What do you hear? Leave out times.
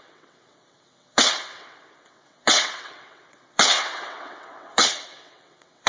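Suppressed shots from a piston-driven AR-15 in 5.45mm fitted with a Constitution suppressor.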